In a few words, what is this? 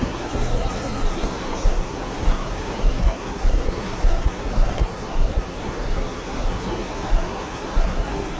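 footsteps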